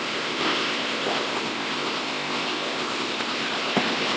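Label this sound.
waterfall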